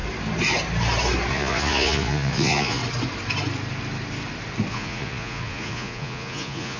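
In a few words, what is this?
traffic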